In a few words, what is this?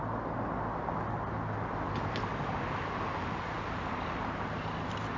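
light aircraft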